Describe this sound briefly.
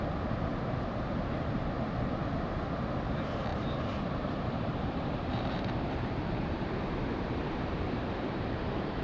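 Steady rushing of river rapids, an even wash of water noise that holds level throughout.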